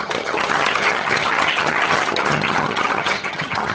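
Applause from an audience and panel: many hands clapping. It builds up in the first second and thins out near the end.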